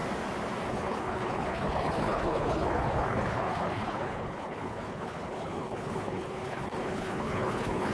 南興村, Dawu Township - Traffic and the waves
Sound of the waves, In the side of the road, Traffic Sound, The weather is very hot
Zoom H2n MS +XY
Taitung County, Taiwan, 5 September 2014, ~16:00